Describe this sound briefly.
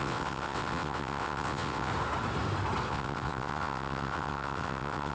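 Express train's passenger coaches passing at speed on the track: a steady, loud rumble of steel wheels running on the rails.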